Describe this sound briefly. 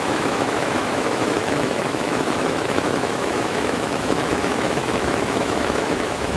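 Heavy rain falling steadily on an umbrella held overhead and on the surrounding grass and trees, a dense, even hiss that keeps the same level throughout.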